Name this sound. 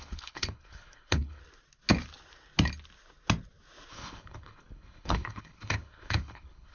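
pickaxe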